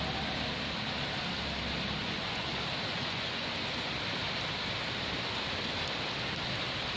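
Heavy rain falling steadily, an even hiss with no let-up.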